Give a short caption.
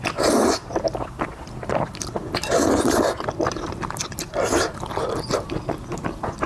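A person chewing and slurping saucy wide noodles and chicken from Xinjiang big plate chicken: continual wet mouth sounds.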